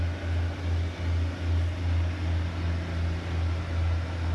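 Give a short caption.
Class 156 Sprinter diesel multiple unit's Cummins underfloor diesel engines throbbing with a steady low drone as the train pulls away from a signal.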